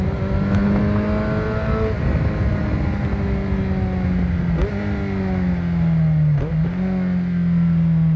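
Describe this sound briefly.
Motorcycle engine running under way, its pitch climbing as it accelerates and dropping sharply at several gear changes, with low wind rumble throughout.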